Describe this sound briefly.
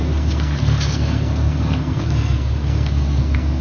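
Jeep engine running steadily at low revs inside a tunnel, a constant low hum, with scattered faint clicks over it.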